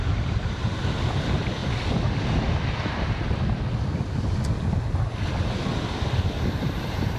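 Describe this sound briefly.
Surf breaking and washing in the shallows, with steady wind rumble on the microphone.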